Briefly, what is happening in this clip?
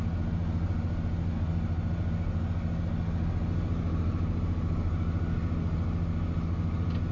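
John Deere tractor's diesel engine running steadily while pulling a New Holland small square baler that is working, picking up and baling alfalfa.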